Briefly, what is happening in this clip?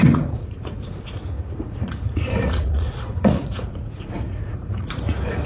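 Chewing and biting of steamed momo dumplings, with scattered sharp clicks of a metal fork against the plate and sauce bowl.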